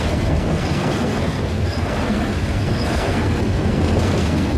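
CSX rapid-discharge coal hopper cars rolling past close by: a steady, loud rumble and clatter of steel wheels on rail.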